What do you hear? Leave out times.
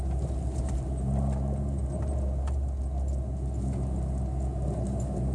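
Car engine running at a steady low speed, heard from inside the cabin as a constant low drone, with faint light rattles on top.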